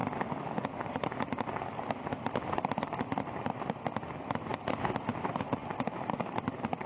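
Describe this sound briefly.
Fireworks finale barrage: aerial shells bursting in rapid, overlapping succession, a dense stream of bangs.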